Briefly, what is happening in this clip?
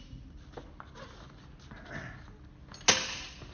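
Steel longswords striking blade on blade, each clash ringing briefly with a metallic note.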